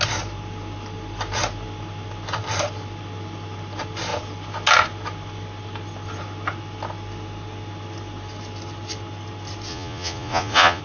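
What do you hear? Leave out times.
Handling noise from fruit carving: short taps and knocks of a knife and cut watermelon pieces on a wooden cutting board, a dozen or so scattered through.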